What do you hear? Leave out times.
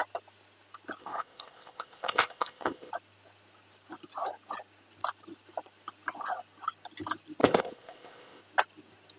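Singer 2263 sewing machine stitching slowly and stop-start, irregular clusters of short needle clicks over a steady low hum.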